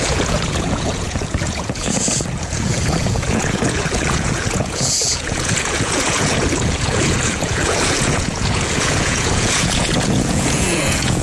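Wind buffeting an unshielded camera microphone over rushing shallow river water, with two brief hisses about two and five seconds in.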